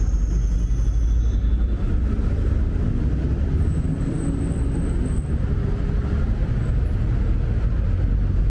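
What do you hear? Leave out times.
City street traffic: a steady low rumble of passing cars and trucks.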